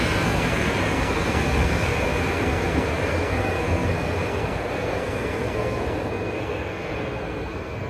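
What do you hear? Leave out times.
Bombardier Toronto Rocket subway train pulling out of an underground station.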